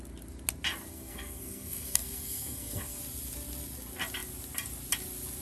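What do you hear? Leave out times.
Marinated beef short ribs sizzling as they are laid on a wire grill over a wood fire, with a handful of sharp crackles scattered through.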